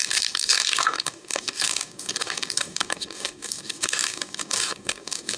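A baseball-card pack wrapper crinkled and torn open by hand: a dense run of crackles and rustles, loudest in the first second.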